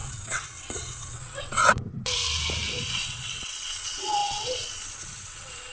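Small potatoes frying in oil in an iron karahi, sizzling as a ladle stirs and scrapes through them. About one and a half seconds in it cuts to a steadier hiss from the lidded pan cooking over a wood fire.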